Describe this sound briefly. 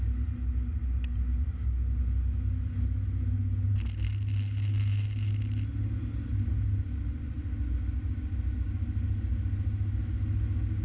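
Fire engine's diesel running at highway speed with a heavy, steady low rumble of engine and road noise.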